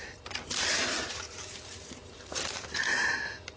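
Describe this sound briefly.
A man breathing heavily, about four breaths and sighs in a row.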